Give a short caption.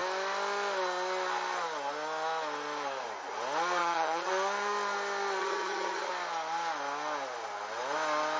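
Husqvarna 372XP two-stroke chainsaw under load, ripping a pine log lengthwise in an Alaskan chainsaw mill. Its pitch sags and recovers repeatedly as the cut bogs the engine down, with a few sharp dips.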